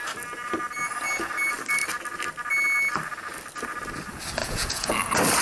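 Brushless ESC start-up tones sounded through the boat's motor as the battery is connected: a steady tone with four short beeps and then a longer one, the arming signal. A little over five seconds in, a sudden loud burst of noise breaks in.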